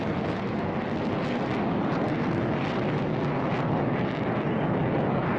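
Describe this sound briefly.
Jet engine noise from two Su-22M4 fighter-bombers, each powered by a single AL-21F-3 turbojet, flying past.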